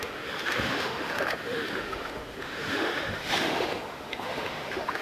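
Small sea waves washing up over wet sand at the water's edge: a soft hiss that swells and fades a few times.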